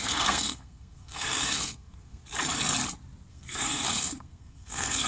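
Milk squirting from a cow's teats into a plastic bucket as it is milked by hand: five even, hissing squirts, about one a second, one for each squeeze.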